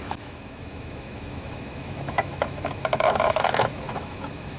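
Plastic front face of an Elektronika 01 clock being unclipped and pulled off its case: a few light clicks, then a burst of plastic clicking and scraping about three to four seconds in.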